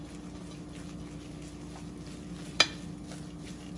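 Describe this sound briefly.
Silicone whisk stirring thick pancake batter in a glass bowl.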